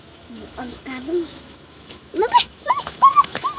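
A dog whimpering and yelping: a run of short, high, rising-and-falling cries that starts about halfway through and comes quickly, several of them loud.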